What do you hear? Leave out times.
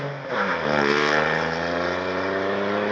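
Suzuki Swift Sport Hybrid rally cars' turbocharged four-cylinder engines revving hard on a tarmac rally stage. The pitch climbs and falls again and again with gear changes and lifts off the throttle.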